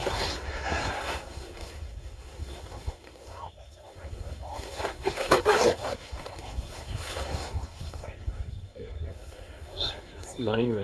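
Distant shouting voices across an open soccer field, with wind rumbling on the microphone. A loud, brief rustle close to the microphone about five and a half seconds in, and a nearby voice near the end.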